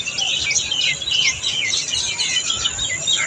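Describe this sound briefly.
Birds chirping: a faint, continuous scatter of short, high chirps.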